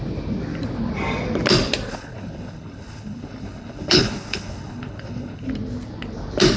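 Spring-loaded impact punch-down tool snapping three times, about two and a half seconds apart, as it seats Cat 5e wires into a keystone jack's terminal slots. Each loud snap is followed by a fainter click.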